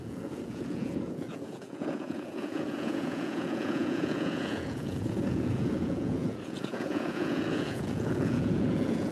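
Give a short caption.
Snowboard edge carving through groomed snow.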